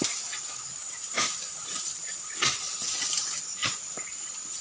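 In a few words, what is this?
chopping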